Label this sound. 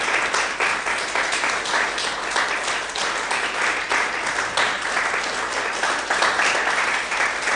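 audience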